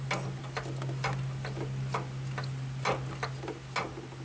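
Light, uneven mechanical ticking, about two clicks a second, over a steady low hum.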